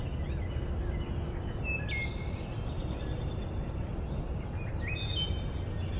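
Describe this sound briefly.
Eastern wild turkey gobblers gobbling several times in the distance, mixed with scattered songbird calls, over a steady low background rumble.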